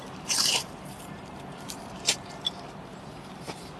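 A faint bite into a piece of food held in the fingers, about half a second in, then quiet closed-mouth chewing with a small click later on. Otherwise near silence.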